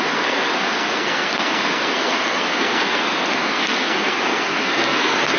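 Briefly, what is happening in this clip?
Steady rush of flowing river water with a few sparse pops from a wood campfire.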